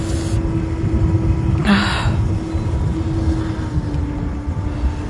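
A low, steady outdoor rumble with a faint constant hum, and a short exhaled breath about two seconds in.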